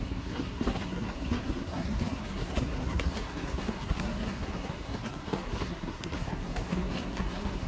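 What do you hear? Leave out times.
Footsteps crunching on a packed dirt and gravel trail at a walking pace, as a series of short uneven crunches, over a steady low rumble on the microphone.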